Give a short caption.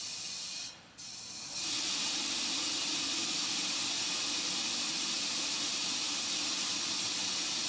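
Gas venting from the Terran 1 rocket and its launch pad.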